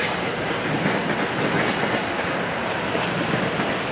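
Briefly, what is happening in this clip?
Metro-North electric multiple-unit commuter train rolling past at close range.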